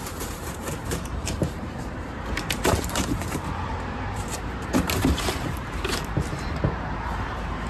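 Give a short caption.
Cardboard being handled and worked: irregular rustles, scrapes and light taps, a few sharper clicks among them.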